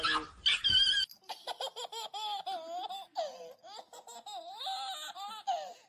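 A loud, shrill, high-pitched sound for about the first second, then, after a cut, high-pitched laughter that wavers and breaks repeatedly.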